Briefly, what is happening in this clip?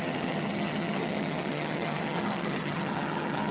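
Mini-puller pulling tractor's engine running with a high whine that slowly climbs in pitch over a steady low rumble, growing gradually louder.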